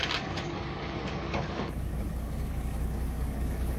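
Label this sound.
tyre crushing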